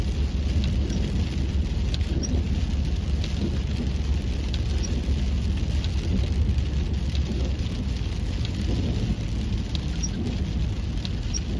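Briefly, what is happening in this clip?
Rain hitting a moving car's windshield and roof, with scattered small ticks of drops over an even hiss, above a steady low rumble.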